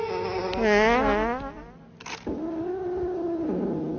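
Kittens meowing close into a handheld microphone: a wavering, falling meow about a second in, then one long drawn-out meow through the second half.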